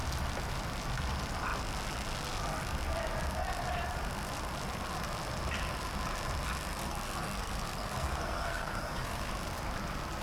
as soon as the air gets damp the wiring at the high voltage pylon starts to sizzle and crackle.
Poznan, Poland, 16 December, 02:00